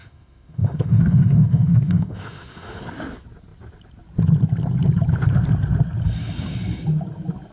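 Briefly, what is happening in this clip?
Scuba regulator breathing underwater.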